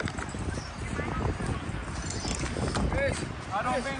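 Shouted calls from soccer players on the field, two short calls near the end, over a steady low rumble of outdoor noise with a few faint knocks.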